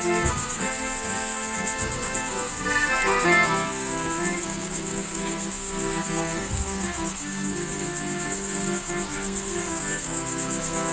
Lądek-Zdrój, Pologne - Accordion
The neighbour is playing accordion.